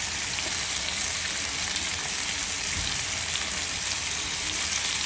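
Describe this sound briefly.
Hash browns and steaks sizzling on a hot flat-top griddle, a steady frying hiss.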